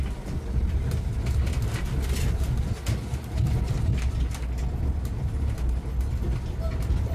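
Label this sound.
road train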